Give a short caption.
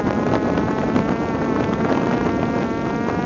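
Parrot Disco fixed-wing drone's electric motor and propeller whining in flight at half throttle, the tone wavering slightly in pitch, over heavy wind rush on the microphone.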